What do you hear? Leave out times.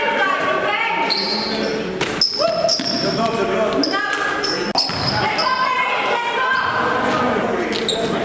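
Live basketball game on a gym hardwood floor: a basketball bouncing, sneakers squeaking and players calling out, all echoing in a large hall.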